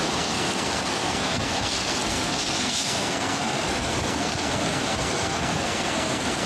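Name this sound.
floodwater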